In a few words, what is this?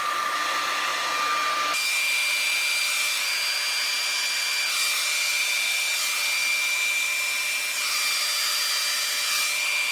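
hair dryer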